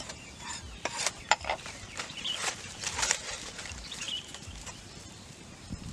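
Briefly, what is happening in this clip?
Rustling and handling noise with short high chirps scattered throughout, broken by sharp knocks.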